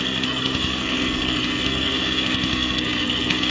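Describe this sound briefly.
A small engine running steadily at a constant speed.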